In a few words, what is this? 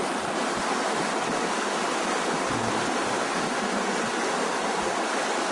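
river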